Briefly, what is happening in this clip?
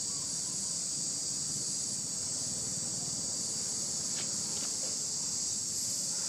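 Steady, high-pitched insect chorus, several even, shrill tones held without a break, with a few faint clicks.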